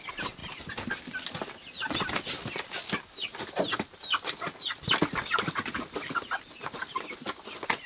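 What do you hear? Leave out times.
A flock of chickens calling continuously, a dense stream of short high-pitched peeps and clucks, with occasional knocks.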